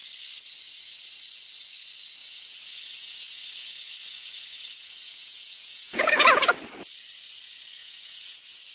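Steady hiss of water spraying inside a running dishwasher, heard from within the tub. About six seconds in, a loud warbling sound lasting under a second breaks through it.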